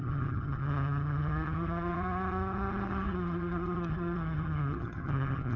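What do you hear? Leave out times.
Racing kart's two-stroke engine running hard, its pitch climbing and dropping repeatedly as the kart speeds up and slows, with the engines of other karts in the pack close around it.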